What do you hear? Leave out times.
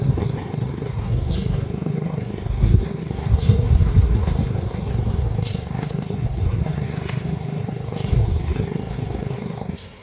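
Steady outdoor ambience: an unbroken high-pitched insect drone over a low steady hum.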